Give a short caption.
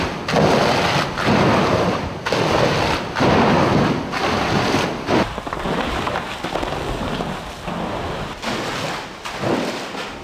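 Fire hose stream spraying water against a fire-exposed high-impact gypsum wall in the ASTM E119 hose stream test, a loud rushing spray.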